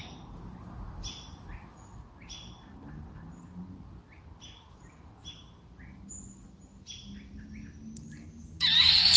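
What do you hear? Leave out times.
Barred owls calling.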